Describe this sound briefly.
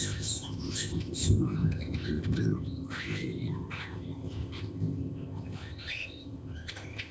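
Caged jalak rio-rio myna singing non-stop, a rapid jumble of short chirps, whistles and harsh notes.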